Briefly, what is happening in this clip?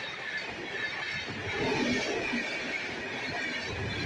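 Passenger train coaches running past at speed: a steady high hiss of wheels on rail over a rumble.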